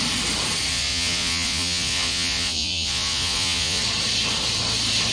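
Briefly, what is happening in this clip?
Water spraying from a hose onto an ATV in a steady hiss.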